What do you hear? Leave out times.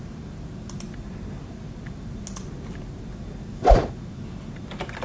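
Scattered faint clicks of a computer mouse and keyboard as code is copied and pasted.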